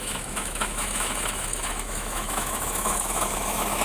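Diesel engine of a Mercedes-Benz OH 1626 coach running steadily as the bus moves slowly off.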